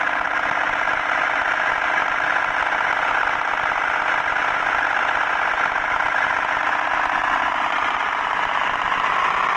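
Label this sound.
diesel engine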